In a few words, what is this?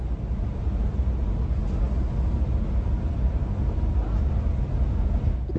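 truck engine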